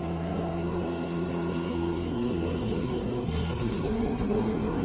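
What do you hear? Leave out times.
Racing motorcycle's engine heard from onboard while ridden hard around a track, its note held at a nearly steady pitch.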